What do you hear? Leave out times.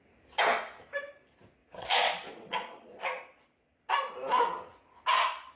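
French Bulldog barking.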